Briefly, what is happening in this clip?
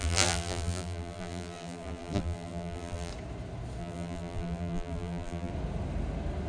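Steady road and engine rumble heard from inside a slowly moving car, with a few brief sharp clicks or knocks.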